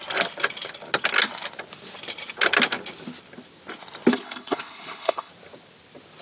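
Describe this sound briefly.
Handling noise of a phone propped on a car's dashboard.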